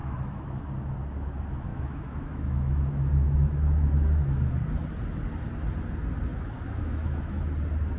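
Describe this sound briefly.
City road traffic: steady tyre and engine noise from passing cars on a wet road.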